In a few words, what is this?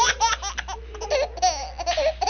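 child laughter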